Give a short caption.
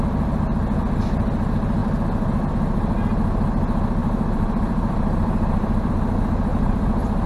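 Semi truck's diesel engine running with a steady, unchanging low drone.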